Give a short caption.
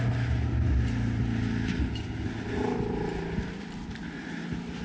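Footsteps on a dirt trail.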